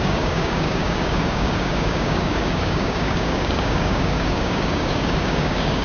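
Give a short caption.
Steady rain falling hard, an even hiss with no let-up.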